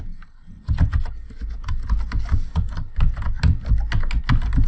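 Fast typing on a computer keyboard: a quick, uneven run of key clicks, with a brief lull just after the start.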